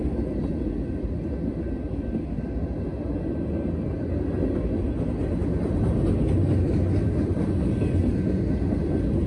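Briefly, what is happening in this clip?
Freight train cars rolling past close by at speed: a steady, loud low rolling noise of steel wheels on rail.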